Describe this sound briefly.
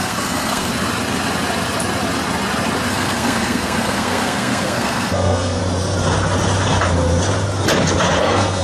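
Excavator demolishing a bridge: steady machine and demolition noise.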